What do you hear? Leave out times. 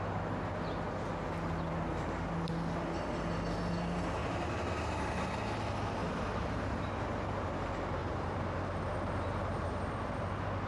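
Steady road traffic noise with a low engine hum from passing vehicles.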